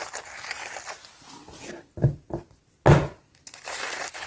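Hand grinder twisted over a raw steak, a gritty crunching as coarse salt is ground out. It pauses in the middle for a couple of dull thumps, with a sharper, louder knock about three seconds in.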